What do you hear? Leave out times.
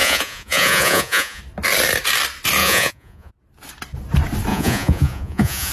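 Packing sounds: plastic bags and paper rustling and sliding as items go into a cardboard box.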